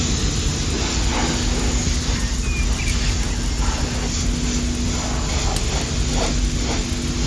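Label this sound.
siren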